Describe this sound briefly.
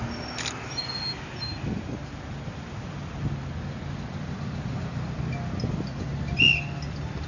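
Highway traffic passing steadily.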